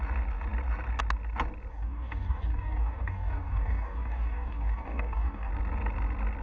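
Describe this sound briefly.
Wind buffeting the microphone of a GoPro on a moving bicycle, a steady low rumble, with scattered sharp clicks and rattles throughout.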